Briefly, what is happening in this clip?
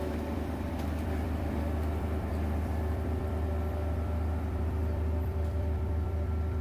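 Komatsu D58E crawler bulldozer's diesel engine running steadily as the machine works, a continuous low engine note that barely changes.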